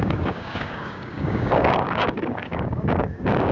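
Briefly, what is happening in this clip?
Wind buffeting the microphone of a camera on a moving vehicle, with vehicle and road noise underneath.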